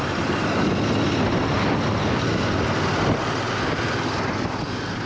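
Motorcycle running at road speed: a steady engine hum under heavy wind rush on the microphone. A thin high whistle comes in briefly near the end.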